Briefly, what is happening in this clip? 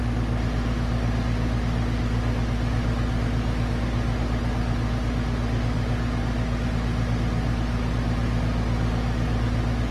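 A steady low hum over an even hiss, unchanging in pitch and level throughout.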